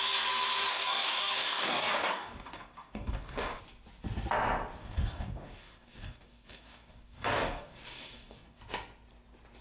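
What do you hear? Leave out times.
Wooden boards knocking and clattering as they are handled and set down.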